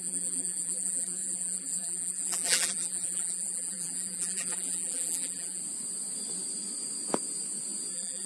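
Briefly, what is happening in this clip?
Steady high-pitched drone of insects calling, with a handful of sharp clicks scattered through it.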